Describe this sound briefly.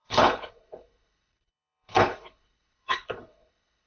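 Kitchen knife knocking on a cutting board while cutting a garlic clove.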